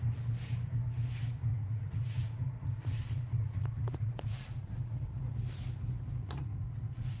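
Maspion orbit ceiling fan running: a steady low motor hum with a rhythmic whoosh of air about once a second. A few sharp clicks come in the second half.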